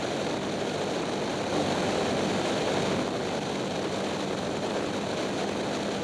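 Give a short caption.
Propeller airplane in flight heard from a camera on its wing: a steady drone of engine and propeller under heavy rushing airflow.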